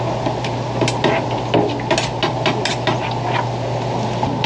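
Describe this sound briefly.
A metal knife scrapes and taps against a plastic cutting board in many short clicks as fish paste is spread around sausages.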